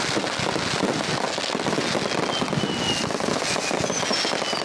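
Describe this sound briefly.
Finale of consumer firework cakes firing from several stations at once: a dense, unbroken barrage of launches, bangs and crackling breaks.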